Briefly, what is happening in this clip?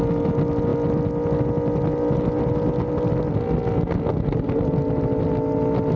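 Yamaha R1M's crossplane inline-four, through an SC Project exhaust, cruising at a steady engine speed, with wind and road noise underneath.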